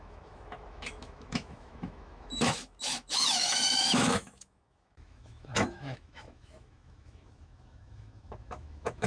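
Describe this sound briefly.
Building work on a van's aluminium bed frame. A power drill runs in a short burst with its pitch shifting.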